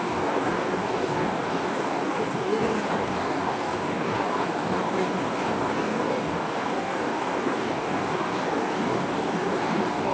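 Steady rush of stream water flowing and tumbling over rocks.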